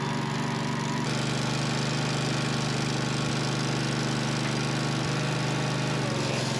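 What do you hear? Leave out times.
Honda GX690 V-twin petrol engine on a bale wrapper running steadily, its pitch shifting slightly a few times.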